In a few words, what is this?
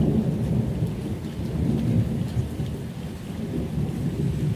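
thunderstorm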